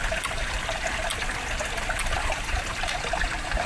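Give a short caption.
Steady trickle of a small forest stream, with a few short eating sounds in the foreground.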